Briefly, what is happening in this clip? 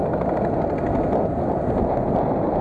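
Steady wind rush and motorcycle riding noise picked up by an SJ4000 action camera's built-in microphone at road speed.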